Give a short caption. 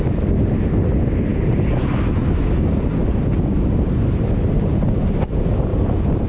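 Car driving on a rain-soaked road: a steady low rumble of tyres and wind noise, with many small ticks of rain.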